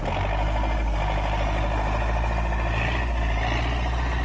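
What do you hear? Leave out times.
Tracked all-terrain vehicle's engine running under load, with its tracks clanking repeatedly as it pulls away over muddy ground.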